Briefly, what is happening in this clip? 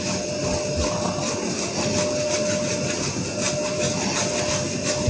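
Block of cheddar cheese being rubbed on a hand grater: quiet, irregular rasping scrapes over a steady faint hum.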